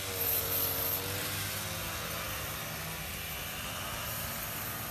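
Several two-stroke brush cutters running at cutting speed, their engine pitches wavering up and down as they work through grass. The nearest one is loudest in the first second.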